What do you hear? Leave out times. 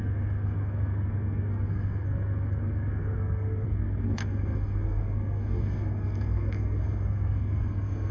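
Steady low drone of a large ship's engine, unchanging throughout, with a few short clicks in between.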